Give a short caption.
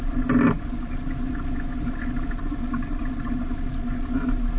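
Water washing steadily along the hull of a small sailboat under sail, broken by a few sharp knocks from the boat.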